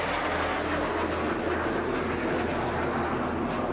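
Steady jet noise of a formation of CT-114 Tutor jets flying past, each powered by a single turbojet engine.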